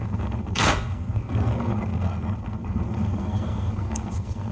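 Sawdust-fed rocket heater running, its hopper shaken by an old 12-volt oscillating multi-tool: a steady low buzzing hum, with one sharp crack about half a second in.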